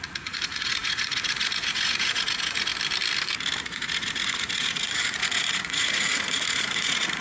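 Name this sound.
toy car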